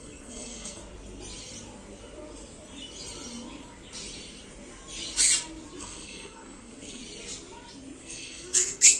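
Pineapple green-cheeked conure giving short, sharp squawks: one about halfway through and a quick run of three near the end, the last ones the loudest, with fainter chirps between.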